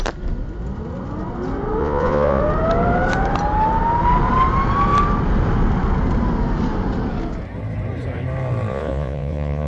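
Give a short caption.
Eliica electric car accelerating.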